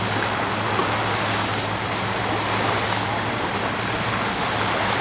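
Steady vehicle running noise: a low engine hum with road and wind noise, as heard from inside a moving car. It ends in a single sharp click as the recording cuts off.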